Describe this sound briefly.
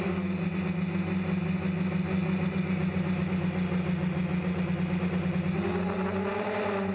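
DJI Phantom quadcopter's motors and propellers buzzing steadily, heard up close from the camera mounted on the drone, the whine rising and falling in pitch a few times as the motors adjust speed in flight.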